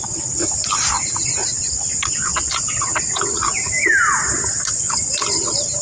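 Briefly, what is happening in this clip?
Steady high-pitched insect drone over a rural background.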